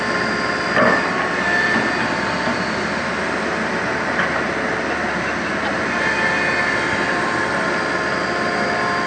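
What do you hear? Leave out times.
Komatsu hydraulic excavator running under load as it digs rock and earth, its engine and hydraulics making a steady noise with high whining tones.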